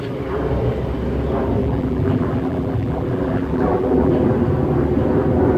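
Steady outdoor background rumble with a faint low hum, typical of vehicles and machinery around a car lot.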